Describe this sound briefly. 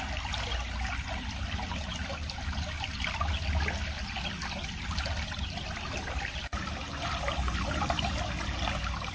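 Shallow swamp stream trickling and burbling steadily as it flows around cypress knees, over a low rumble.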